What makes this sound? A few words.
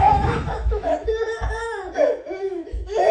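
laughter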